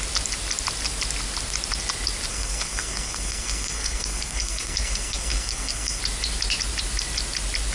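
Opossum lapping water: a quick, irregular series of faint, high, small clicks, several a second.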